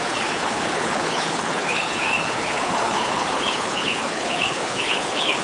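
Small birds chirping: a brief whistled note about one and a half seconds in, then a quick run of short chirps near the end, over a steady background hiss.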